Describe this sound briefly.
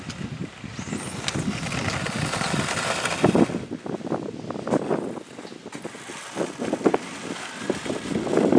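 Radio-controlled drag car with a Velineon 3500kV brushless motor accelerating.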